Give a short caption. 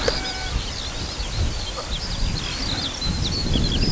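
Small birds chirping and singing, many short, high arching notes in quick succession, over a low, steady rumble of wind.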